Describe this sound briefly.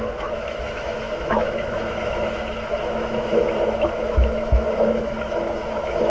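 Underwater sound of an underwater rugby game picked up by a submerged camera: a steady hum with bubbling and many irregular dull knocks and bumps from players and scuba divers moving through the water.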